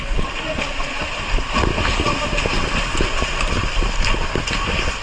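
Swimming-pool water splashing and sloshing as swimmers kick and stroke, with a dense run of small splashes and knocks.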